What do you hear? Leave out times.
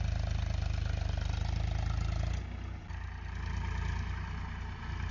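Powertrac Euro 50 tractor's diesel engine running under load as it pulls a tine cultivator through the soil. The engine grows louder and softer several times as it works.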